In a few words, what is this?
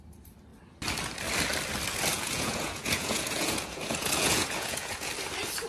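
plastic bag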